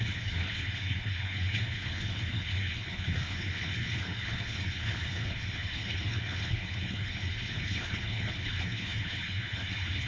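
Royal Enfield Himalayan's single-cylinder engine running steadily as the motorcycle cruises, with a steady rush of wind and road noise over it.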